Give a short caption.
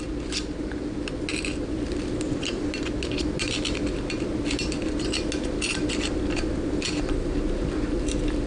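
Light, irregular metal clicks and taps of a steel pick pushing the detent regulator valves back and forth in their bore in a GM TH475 transmission valve body, checking them for drag; they move freely. A steady low hum runs underneath.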